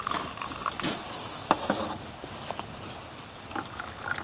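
Coffee pouring in a faint trickle from a glass-and-steel French press into paper cups, with a few soft ticks and clicks.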